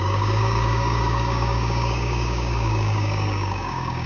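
JCB 3DX backhoe loader's diesel engine running steadily with a low drone. Its note dips briefly near the start and again near the end.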